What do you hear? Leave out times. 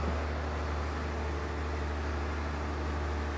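Motor cruiser's engine drone heard from inside the cabin while under way: a steady, low hum with a layer of rushing noise over it.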